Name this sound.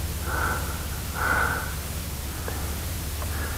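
breathing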